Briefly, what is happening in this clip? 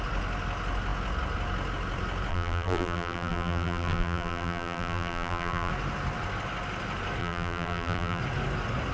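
Flatbed tow truck's engine running steadily.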